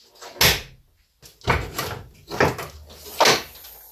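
The hood of a Mercedes W220 S-Class being unlatched and raised: four sharp clunks about a second apart, each dying away quickly.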